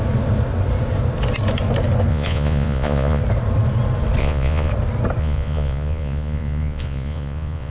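Wind and road rumble on the microphone of an e-bike being ridden, with a few sharp clicks and rattles about one to three seconds in.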